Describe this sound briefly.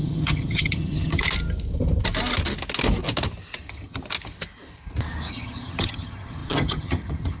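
Low steady rumble of a vehicle heard from inside the Mercedes cab, typical of an idling engine, broken by a few sharp clicks and knocks.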